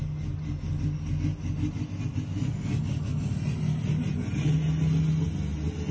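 Cummins ISX inline-six diesel of an International PayStar dump truck running with a steady low drone.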